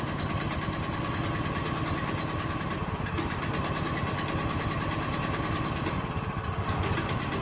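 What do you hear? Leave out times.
The 15 hp engine of a tow-behind ATV mower runs steadily just after a choke start.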